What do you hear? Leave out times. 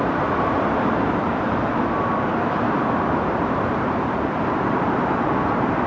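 Steady rumble of a Tyne and Wear Metrocar electric train approaching along the track, blended with road traffic, growing slightly louder.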